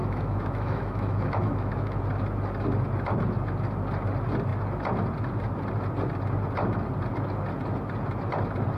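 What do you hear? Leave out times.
Slide projector with a carousel tray changing slides.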